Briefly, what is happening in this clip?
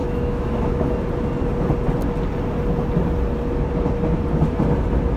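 Onboard running sound of a Tobu 30000 series electric train, recorded in motor car MoHa 33609, at steady speed. Wheels rumble on the rail under a steady hum that holds one pitch.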